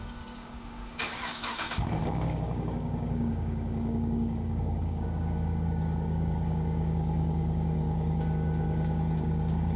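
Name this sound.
car engine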